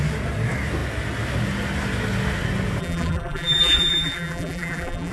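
Crushed ice crunching and shifting as a fish is pulled about in a styrofoam box, over a steady low rumble. A brief, sharp high squeak comes about three and a half seconds in.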